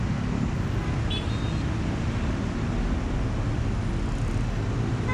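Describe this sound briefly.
Dense road traffic of motorcycles and cars passing close by, engines running steadily.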